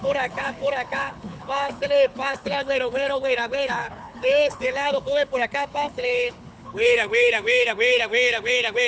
Guero-Guero Icecream - Ice-Cream Seller Screaming (Veracruz)
German is announcing the ice-cream Guero-Guero in front of the shop.
4 November 2017, 19:00